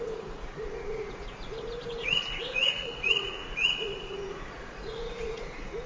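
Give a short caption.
Songbirds singing in woodland.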